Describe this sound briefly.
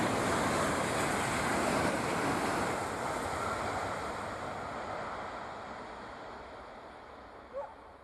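A Frecciarossa 1000 high-speed electric train passing at speed.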